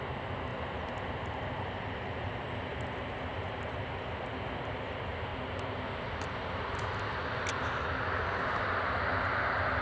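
Douglas DC-8-72's four CFM56 turbofan engines at takeoff power as the jet accelerates down the runway. The engines run with a steady rush that grows louder, with a rising hiss building over the last few seconds.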